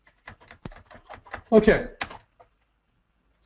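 Computer keyboard keys pressed in a quick run of about ten taps over a second or so, as the code editor jumps to another part of the file, followed by a single further click.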